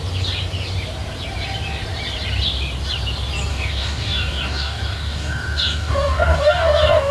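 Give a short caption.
Many small songbirds chirping and twittering.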